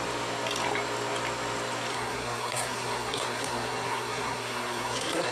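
A few faint squishes and small clicks as a pipette draws fragrance oil and drips it into a glass beaker of liquid soap, over a steady low hum.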